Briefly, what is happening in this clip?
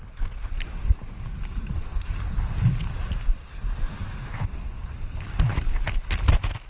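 Breaking whitewater rushing and splashing around a surfboard-mounted action camera, with rumbling buffeting on the microphone.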